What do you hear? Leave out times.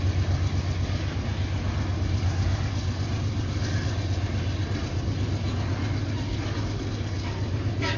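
Diesel engine of a GE Dash 9 locomotive passing close by with a strong low drone. The drone fades slowly as the train's freight wagons roll past on the rails.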